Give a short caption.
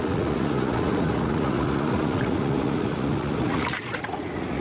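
Sea surf washing over the shore rocks, a steady low rushing noise.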